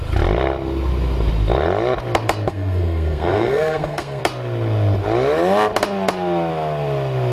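A car engine revving hard and accelerating, its pitch climbing and dropping several times as if shifting up through the gears, with a few sharp exhaust pops in between.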